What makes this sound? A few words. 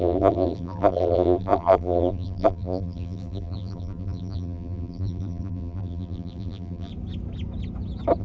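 chicken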